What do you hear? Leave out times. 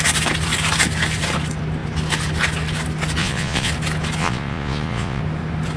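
Plastic blister pack of RC driveshafts being handled and opened: irregular small crinkles and clicks of stiff plastic, over a steady low hum.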